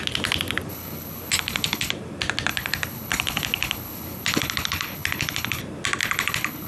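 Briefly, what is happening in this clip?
Typing on a Daring Run Flip6p mechanical keyboard with a gasket-mounted polycarbonate plate: quick runs of keystroke clacks broken by short pauses.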